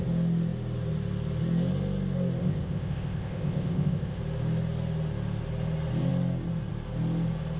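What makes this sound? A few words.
car engine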